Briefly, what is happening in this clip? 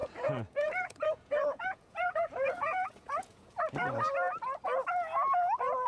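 A pack of beagles baying on a rabbit's scent trail: many overlapping yelping, howling hound voices giving tongue as they run the track.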